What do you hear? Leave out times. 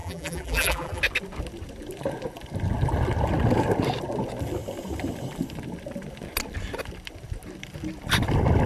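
Scuba diver breathing underwater through a regulator.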